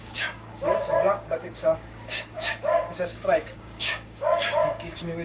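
A dog barking repeatedly in short yaps, about two a second.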